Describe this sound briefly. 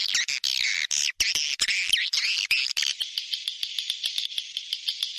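Recorded swiftlet calls played as a lure track.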